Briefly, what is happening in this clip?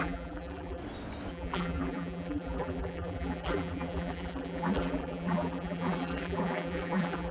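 Steam-hauled train gathering speed behind Fairburn 2-6-4 tank 42073, heard from an open carriage window: a steady running clatter with regular sharp beats that come faster and grow louder.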